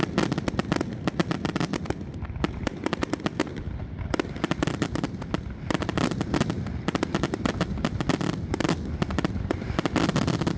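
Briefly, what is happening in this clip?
Fireworks display.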